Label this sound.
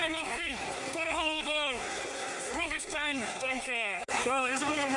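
crowd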